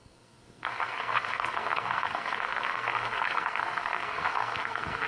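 Pot of chicken broth for pulao boiling hard, a dense bubbling crackle that starts suddenly about half a second in and then holds steady.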